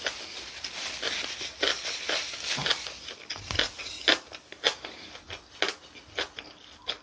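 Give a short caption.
Close-miked eating: chewing and mouth smacks on mouthfuls of bibimbap, with spoon clicks against the bowl.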